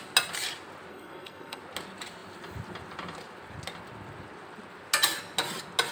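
Metal spatula clanking and scraping against a tawa as minced meat is stirred and mashed: a few sharp strikes at the start, a quieter stretch, then a quick run of strikes near the end.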